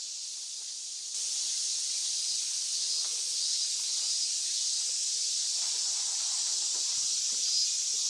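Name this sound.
insects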